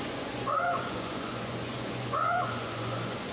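Two short orca (killer whale) calls heard underwater through a hydrophone, about a second and a half apart, each a brief rising-then-level cry, over a steady low hum.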